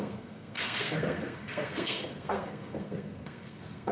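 Several sharp knocks and clicks over faint rustling: people changing seats and handling things at a podium table.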